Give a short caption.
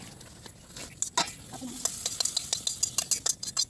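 A utensil scraping and knocking against a wok while the cooked Malabar spinach and curd curry is emptied into a steel bowl.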